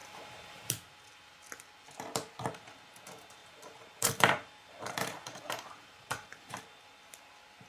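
Plastic K'nex pieces clicking as they are handled and snapped together: scattered sharp clicks, with the loudest cluster a little past the middle.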